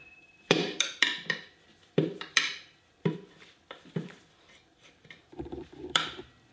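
Steel tire levers clanking against a scooter's alloy wheel rim as they are worked under the tire bead: a string of about eight sharp, irregular metallic clanks, one near the start ringing on briefly.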